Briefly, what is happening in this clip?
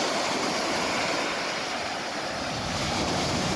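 Ocean surf breaking and washing up a sandy beach.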